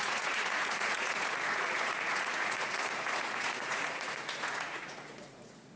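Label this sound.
audience applause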